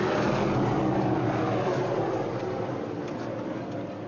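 A steady engine hum that swells and then slowly fades, as of a machine passing by.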